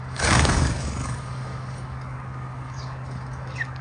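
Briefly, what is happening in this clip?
House sparrows chirping in short, scattered calls as they feed, over a steady low hum.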